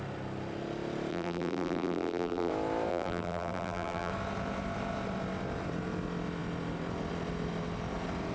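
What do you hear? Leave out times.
Ducati Hyper 939's L-twin engine under way, picked up from the rider's trouser pocket over a steady wind rush.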